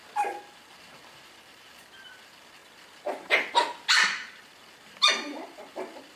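Five-week-old Bolonka Zwetna puppies giving high little yips and barks while play-wrestling. There is a single yip about half a second in, a quick run of about four barks around three to four seconds in, and another bark with a few smaller yips near the end.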